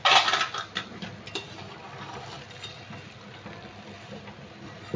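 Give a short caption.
Steel spoon clinking and scraping against a steel kadhai and a steel plate as freshly fried shankarpali are scooped out of the oil and tipped onto the plate. Several sharp clatters.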